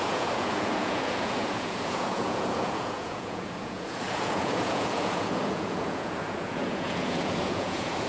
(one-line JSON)
{"title": "Qianshuiwan Bay, Sanzhi Dist., New Taipei City - Sound of the waves", "date": "2016-04-15 07:51:00", "description": "Big Wave, Sound of the waves\nZoom H2n MS+H6 XY", "latitude": "25.25", "longitude": "121.47", "altitude": "20", "timezone": "Asia/Taipei"}